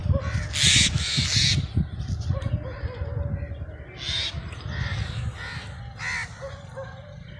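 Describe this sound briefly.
Crows cawing.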